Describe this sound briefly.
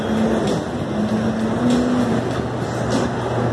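A steady low engine-like hum over a rumble of road noise, with people talking in the background.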